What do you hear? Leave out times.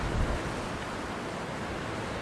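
Wind buffeting the microphone in uneven low gusts over a steady hiss of choppy sea.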